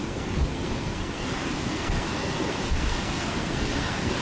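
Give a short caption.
Ocean surf breaking and washing below the cliffs, a steady rush, with gusts of wind buffeting the microphone in low thumps.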